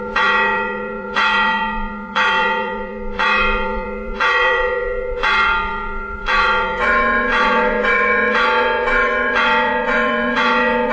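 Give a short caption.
Church bells ringing.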